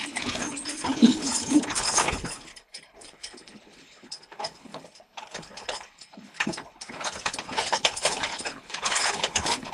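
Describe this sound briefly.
Wooden well windlass being turned, its iron chain rattling and clinking over the log drum as the bucket goes down the shaft.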